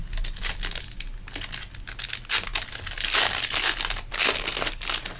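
Foil trading-card pack wrapper crinkling and tearing as it is ripped open by hand, with a few sharper crackles in the middle.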